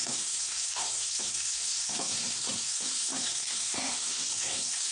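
Chopped small onions (shallots) sizzling in hot oil in a metal kadai, stirred with a metal ladle that scrapes against the pan several times. The onions are being sautéed until they colour.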